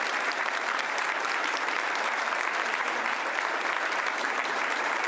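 A crowd applauding: sustained, even clapping from many hands.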